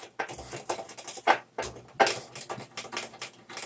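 Light, irregular clicks and taps of a monitor's sheet-metal board bracket and its circuit boards being handled and turned over on a table.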